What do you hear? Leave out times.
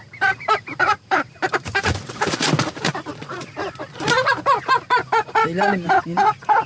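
Chickens clucking in quick runs of short, repeated calls, in three bouts.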